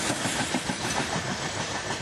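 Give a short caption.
Wheels of a coal train's gondola cars clattering steadily over the rails.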